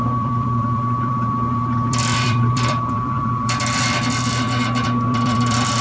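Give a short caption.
Electric motor and winch of a davit boat lift running steadily as it raises a small boat: a constant hum with a thin steady whine over it, broken by repeated patches of hiss.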